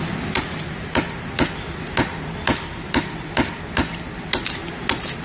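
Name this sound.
wood chopping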